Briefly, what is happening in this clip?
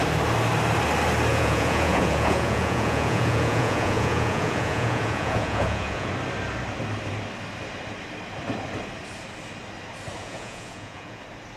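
A diesel railcar with a DMH17 engine pulls away with a deep engine drone and rail clatter, fading as it goes.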